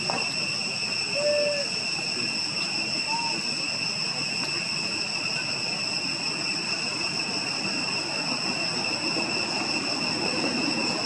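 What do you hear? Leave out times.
Steady, unbroken insect chorus ringing at several high pitches at once.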